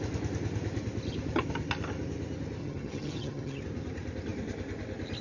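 A small engine running steadily with a rapid, even pulse, growing slightly fainter. A couple of short clinks about one and a half seconds in.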